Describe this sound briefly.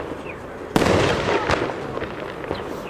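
Argento Orchid consumer firework battery firing its shots in sequence.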